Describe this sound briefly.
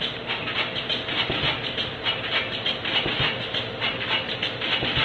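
Pouch-converting machine running: a dense, rapid clicking of its moving parts over a faint steady hum.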